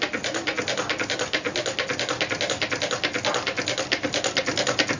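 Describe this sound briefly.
Meccano-built twin-cylinder Stirling engine running, a rapid, steady mechanical clicking as its displacers land at each end of their travel, a sign that it is running at full performance.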